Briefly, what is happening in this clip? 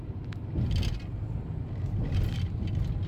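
Interior noise of a Saturn car on the move: a steady low rumble of engine and tyres on the road.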